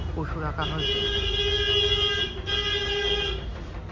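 A vehicle horn sounds as one steady, held note for nearly three seconds, with a brief break partway through.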